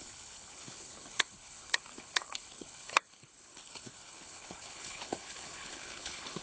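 American Quarter Horse gelding walking on a dirt track: hoofbeats with scattered sharp clicks, and a short dip in level a little past three seconds.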